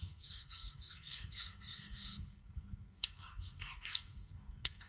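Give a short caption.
A cotton bud rubbed back and forth over coloured pencil on a flat wooden bauble to blend it.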